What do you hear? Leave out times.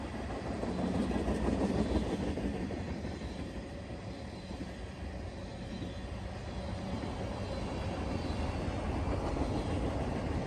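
Freight train's cars rolling past on the near track.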